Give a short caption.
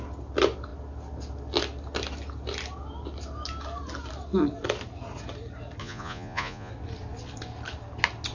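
Close-miked chewing and crunching of fried food.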